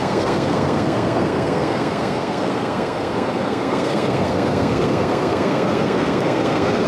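Small ocean waves surging and washing over a rock shelf: a steady rush of foaming water that swells a little about halfway through.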